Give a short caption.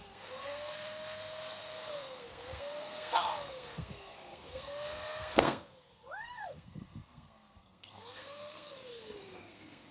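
Electric balloon pump's motor whining in several spurts, its pitch rising as it starts and falling as it stops, as it inflates a latex balloon.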